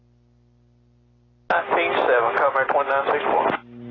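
A recorded air traffic control radio call played back from the PMA450A audio panel's digital recorder: a thin, radio-band voice that starts after a second and a half of near silence with a faint steady hum and runs about two seconds. A hum rises just after the voice stops.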